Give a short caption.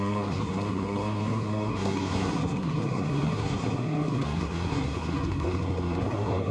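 Dirt modified race car's engine running hard at racing speed, heard from inside the cockpit.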